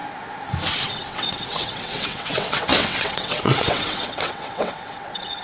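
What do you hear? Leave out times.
Cardboard puzzle card being handled and shifted over the cardboard advent calendar.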